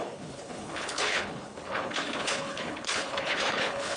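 Large paper flip-chart sheets being flipped over and handled on an easel pad: rustling sweeps of paper with several sharp crackles and snaps, the loudest about three seconds in.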